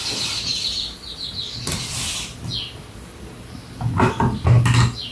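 Plastic Lego parts clacking together in a quick cluster about three quarters of the way through as the roof section of the model is lifted off. A bird chirps in the background.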